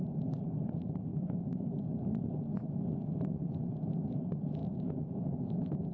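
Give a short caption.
Steady rumble of a bicycle rolling on wet pavement, tyre and road noise carried through the camera mount, with scattered sharp ticks.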